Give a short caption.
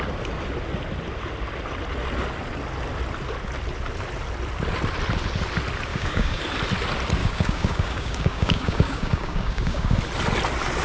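Sea waves washing against shore rocks, with wind buffeting the microphone.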